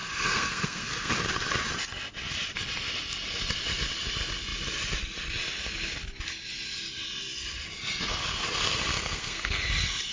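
Fingernails scratching over the textured surface of a large speckled decorative Easter egg, a steady crackly hiss close to the microphone, with a few sharp clicks near the end.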